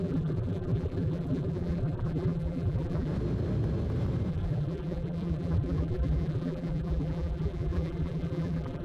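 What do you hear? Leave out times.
Heard from inside the cabin, the Embraer E190's GE CF34-10E turbofan engines spool up to takeoff thrust.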